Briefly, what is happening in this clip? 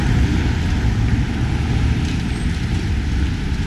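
Street traffic: a steady rumble of road vehicles passing.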